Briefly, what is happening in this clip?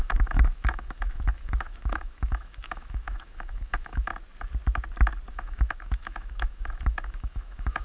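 Mountain bike riding over rough forest singletrack: a constant irregular clatter of knocks and rattles from the bike and camera as they jolt over the ground, over a steady low rumble.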